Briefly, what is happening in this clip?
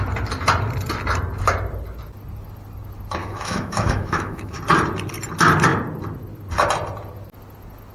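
A bunch of keys jingling, and a key scraping and clicking into the lock of a steel garage door, in two spells of metallic clicks and rattles.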